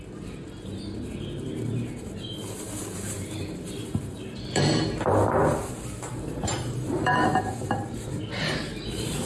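A cut-glass plate clinking and knocking against a glass bowl as spices are tipped and tapped off it, with a quick run of sharp clinks about halfway through. Near three-quarters of the way in comes a ringing glass clink as the plate is put down.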